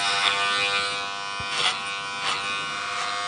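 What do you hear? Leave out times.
Gold Wahl cordless hair clipper running steadily while cutting short hair up the nape, with short louder passes now and then as the blade works through the hair.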